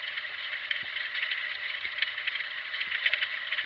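Underwater crackle of a rocky reef heard through a submerged camera: a dense, steady patter of small clicks, with a faint low knock about once a second.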